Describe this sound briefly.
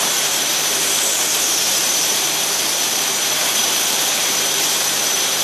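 Foam sheet production line machinery running.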